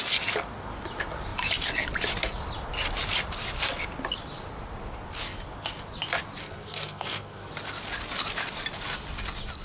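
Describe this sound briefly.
Stiff plastic scrub brush rubbing over a small copper boiler in a bucket of water in quick, scratchy strokes, cleaning off silver-soldering flux residue.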